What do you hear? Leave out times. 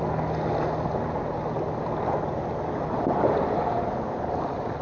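Lake water lapping against a beached fishing boat and the boat ramp, with wind on the microphone.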